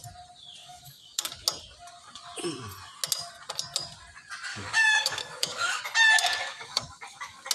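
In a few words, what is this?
rooster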